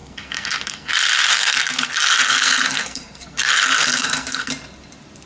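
Small beads poured in a stream into a glass bowl of water, a dense rattling patter in two pours: a longer one from about a second in, and a shorter one from about three and a half seconds in.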